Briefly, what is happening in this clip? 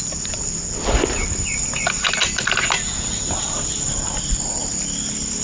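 Steady high-pitched chorus of forest insects.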